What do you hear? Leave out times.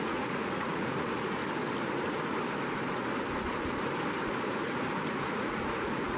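Shallow creek water running over rocks, a steady rushing.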